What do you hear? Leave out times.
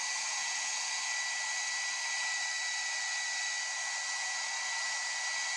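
Small handheld hairdryer running steadily: a rush of air with a constant high whine from its fan motor.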